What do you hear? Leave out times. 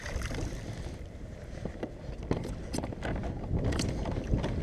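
Wind rumbling and buffeting on the microphone, with water and hull noise from the kayak on choppy sea and scattered small knocks.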